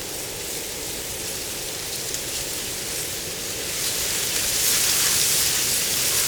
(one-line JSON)
{"title": "neurüdnitz/oderaue: river bank - the city, the country & me: reed swaying in the wind", "date": "2015-12-30 14:24:00", "description": "stormy afternoon, reed swaying in the wind\nthe city, the country & me: december 30, 2015", "latitude": "52.82", "longitude": "14.17", "altitude": "2", "timezone": "Europe/Berlin"}